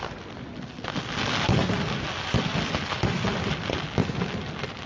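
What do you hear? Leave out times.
Aerial firework shells bursting in quick, irregular succession, sharp bangs and pops overlapping one another.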